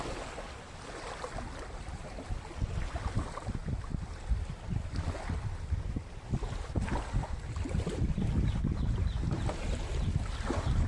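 Floodwater rushing over a road, a steady turbulent roar with wind buffeting the microphone.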